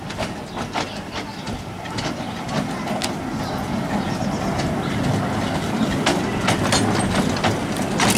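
Miniature steam locomotive, a scaled-down Darjeeling Himalayan Railway B class 0-4-0STT, approaching with its carriages. Its wheels click over the rails, and the running sound grows louder as it nears, with the clicks coming more often near the end.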